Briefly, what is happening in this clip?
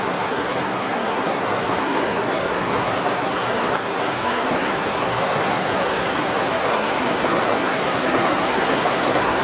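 The Genesee River rushing beneath the old subway bed: a loud, steady rush of flowing water.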